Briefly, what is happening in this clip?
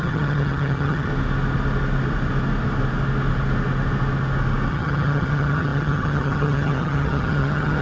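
A jump plane's engine and propeller running steadily, heard from inside the cabin as an even, low drone.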